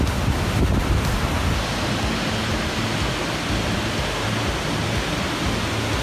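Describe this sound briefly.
Steady rushing of Vernal Fall, a large waterfall in heavy flow, heard from close below.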